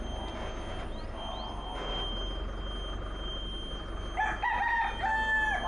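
A rooster crows once near the end, a drawn-out call of about a second and a half, over a low steady rumble.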